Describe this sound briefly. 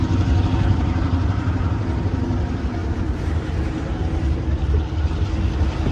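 Diesel locomotive running with a steady low rumble.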